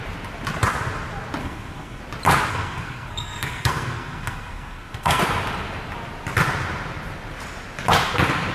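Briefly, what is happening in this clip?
A volleyball being struck back and forth between two players.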